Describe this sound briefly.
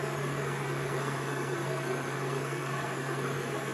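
Bosch MultiTalent 3 MCM3200 food processor's 800 W motor running its blender jug on speed 2, whirring steadily as it purées mango with yogurt and milk.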